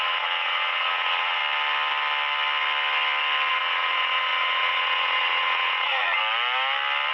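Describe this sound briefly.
STIHL 070 two-stroke chainsaw running at full throttle while ripping a hardwood log lengthwise, a steady high engine note.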